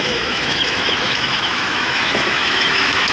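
Steady rushing noise of a bicycle ride: wind on the microphone and tyres rolling over worn asphalt, with a few faint ticks.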